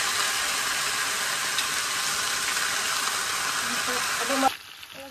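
Chicken pieces sizzling skin side down in hot oil in a frying pan, a loud steady hiss that drops away suddenly near the end.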